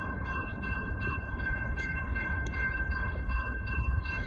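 Railroad crossing warning bell ringing in rapid, evenly repeated rings with the crossing active, the sign of an approaching train, over a low rumble.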